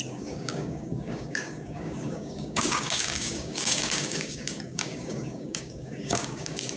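Crinkling of a MrBeast Deez Nutz chocolate bar wrapper being handled and crumpled, in two louder bursts about two and a half and three and a half seconds in, with a few sharp clicks.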